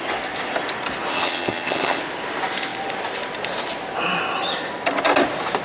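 Screwdriver turning the screws that hold a MaxxFan roof-vent hood, with small clicks and scrapes of metal on plastic. There is one loud knock near the end.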